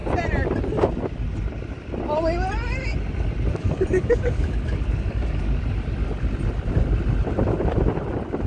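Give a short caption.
Wind buffeting the microphone over the steady rumble of a moving pickup truck, heard from its open bed.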